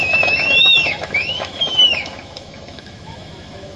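Two human whistles from the audience, the first held steady with a wavering pitch and then sliding up and back down, the second a short rise-and-fall glide; both end about two seconds in, leaving a low background hum.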